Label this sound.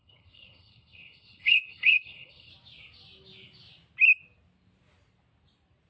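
bulbul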